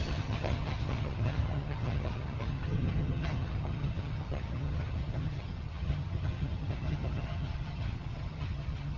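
Freight train's boxcars rolling away along the track, steel wheels running over the rails with a low rumble that swells about three seconds in, then slowly fades as the train recedes.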